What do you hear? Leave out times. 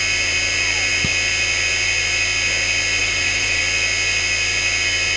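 A Fujitsu M2903SGM seven-platter 5400 rpm SCSI hard drive spinning with a steady high whine.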